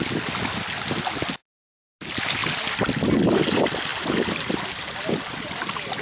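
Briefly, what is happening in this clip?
Wind buffeting the microphone in irregular low gusts over a steady outdoor hiss.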